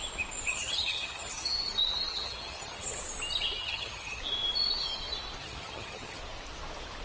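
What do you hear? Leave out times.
Birds chirping in short scattered calls over a steady background hiss.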